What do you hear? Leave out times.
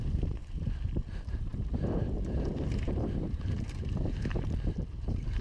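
Mountain bike (UMF Freddy One) riding downhill on a dirt and gravel trail: tyres rumbling over the ground, with wind rushing over a helmet-mounted action camera's microphone. Frequent sharp clicks and knocks from the bike rattling over bumps and stones.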